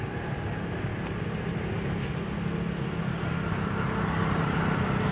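A steady engine hum, like a motor vehicle running close by, growing slightly louder toward the end.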